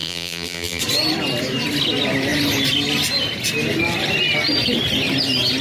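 Caged canaries chirping: many short, high calls overlapping, with wings fluttering.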